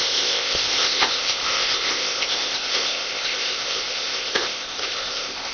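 Onions frying in oil and ghee in a metal pressure cooker, a steady sizzle, with a spatula stirring them and a few light scrapes against the pot. The ginger-garlic paste is being sautéed until its raw smell is gone.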